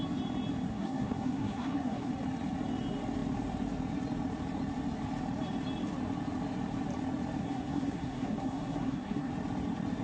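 Steady low rumble, with a faint hiss above it from bread pakoras deep-frying in a kadai of oil.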